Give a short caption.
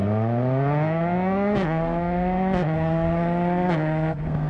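Yamaha MT-09's three-cylinder engine through a Roadsitalia Double Fire titanium full exhaust with the dB killer removed, under hard acceleration.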